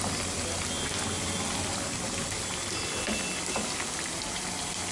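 Potato-and-semolina chops deep-frying in hot oil in a kadai: a steady sizzle with scattered small pops and crackles.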